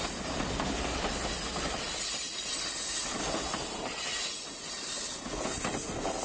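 Passenger cars of a train rolling past on the rails, steel wheels clicking over rail joints with some wheel squeal on the curve. Near the end a steady whistle from the locomotive starts to sound.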